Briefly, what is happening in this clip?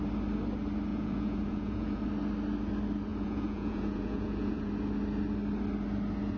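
Komatsu crawler excavator's diesel engine running at steady revs, a constant even drone.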